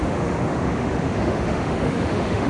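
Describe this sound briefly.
Ocean surf breaking on a sandy beach: a steady low rush of water with no single wave standing out.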